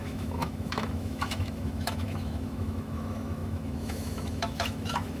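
Scattered light clicks and taps of a sheet-metal amplifier case being handled and its fan panel taken off, over a steady low hum.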